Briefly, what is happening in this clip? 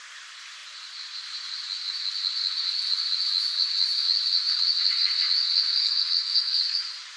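Night chorus of frogs.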